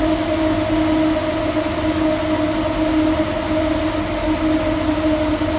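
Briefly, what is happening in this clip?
Electric radiator cooling fan running with the engine off, a steady hum with an even whine over it. The owner suspects air pockets in the cooling system are switching it on.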